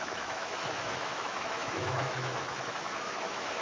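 Steady rush of running water in a polar bear's pool, while the bear swims through it.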